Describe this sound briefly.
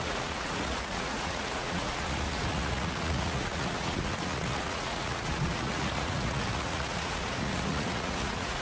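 Heavy rain pouring steadily.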